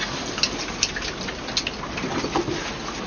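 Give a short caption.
Raccoons moving and feeding on a wooden deck: faint, scattered clicks and taps of claws and paws on the boards and railing.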